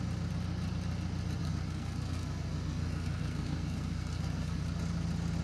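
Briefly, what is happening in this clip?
JCB backhoe loader's diesel engine running steadily, heard from inside the cab.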